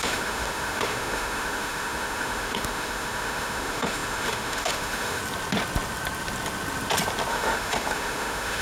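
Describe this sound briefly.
A series of sharp, single clicks at uneven intervals, about nine of them, over a steady faint hum.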